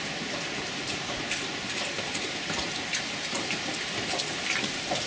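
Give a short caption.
Water dripping and pattering.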